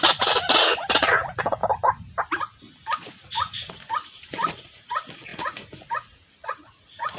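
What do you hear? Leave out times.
White-breasted waterhen calls.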